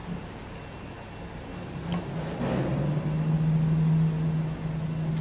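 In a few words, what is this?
elevator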